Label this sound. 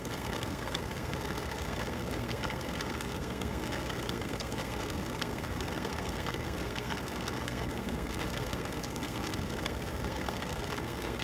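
dishwasher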